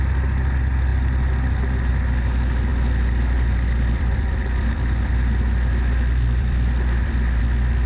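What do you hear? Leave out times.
Engine and pusher propeller of a weight-shift microlight trike running steadily in flight, with wind rushing over the microphone.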